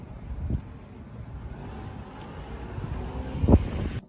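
Steady low rumbling noise, like wind on the microphone or vehicle rumble, with a dull thump about a second in and a louder one near the end.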